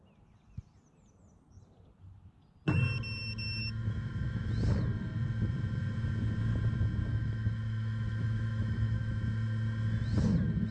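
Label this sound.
drone motors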